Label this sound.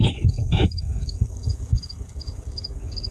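cricket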